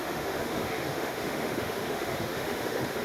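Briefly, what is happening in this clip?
Steady rush of surf washing onto the beach, mixed with wind rumbling on the microphone.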